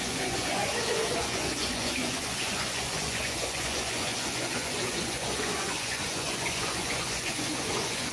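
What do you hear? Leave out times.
Indoor decorative fountain: small water jets splashing steadily into a pond, a continuous even rush of water.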